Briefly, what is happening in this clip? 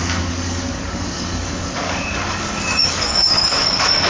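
Caterpillar excavator's diesel engine running steadily while its demolition grapple crunches and tears through a warehouse's roof trusses and corrugated metal. The crashes come again and again.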